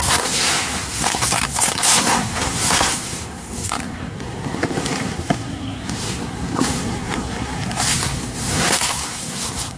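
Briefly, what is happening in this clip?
Hands crunching and crumbling dry sand-and-cement mix: irregular gritty crunches and rustling, with a louder squeeze now and then.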